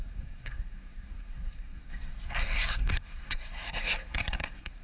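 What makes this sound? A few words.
boat knocks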